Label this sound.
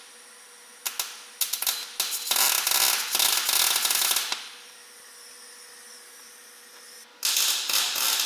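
welder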